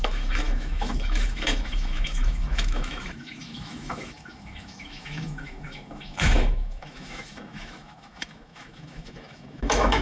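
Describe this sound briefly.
Tools undoing bolts on the EGR cooler of a BMW M47 diesel engine.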